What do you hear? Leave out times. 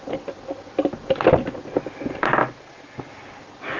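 Handling clatter.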